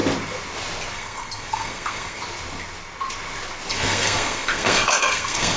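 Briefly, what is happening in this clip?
Irregular metal clinks and scrapes of an adjustable wrench turning a new well-pump pressure switch onto its threaded pipe fitting.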